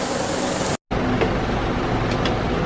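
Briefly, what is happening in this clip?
Bus engine idling: a steady rumble with a low hum that grows louder toward the bus.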